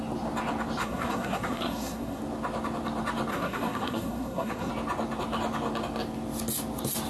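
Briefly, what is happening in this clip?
A coin scraping the scratch-off coating off a paper lottery ticket: a faint, steady rasping that goes on throughout, over a steady low hum.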